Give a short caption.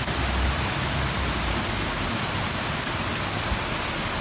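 Steady downpour of rainy-season tropical rain, an even hiss of rain falling.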